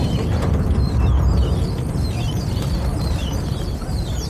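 Outdoor background: a steady low rumble, a little louder about a second in, with many short high chirps over it.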